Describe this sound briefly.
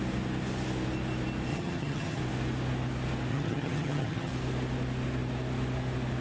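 Steady low mechanical drone of several held tones over a rushing noise.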